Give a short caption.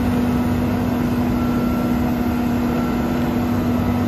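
Universal Refiner TDR-90 wood waste grinder running steadily while grinding brush and dirty wood into mulch. Its 300-horsepower Cummins M-11 inline-six diesel drones at a constant speed under load, a loud even roar with a steady hum.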